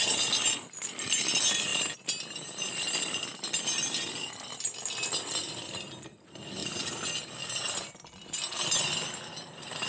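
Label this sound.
chains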